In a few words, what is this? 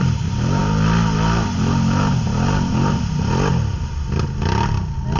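ATV engine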